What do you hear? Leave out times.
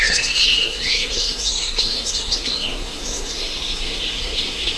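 Songbirds singing and calling: a chorus of high chirps and whistles.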